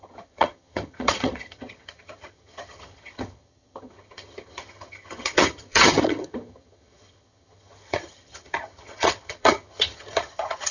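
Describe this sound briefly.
Plastic computer keyboard being taken apart by gloved hands with a screwdriver: scattered sharp clicks and knocks of the plastic case and tool.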